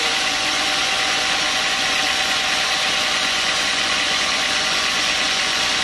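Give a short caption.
Homemade band sawmill running, its blade cutting lengthwise through a large log: a steady mechanical noise with a constant hum.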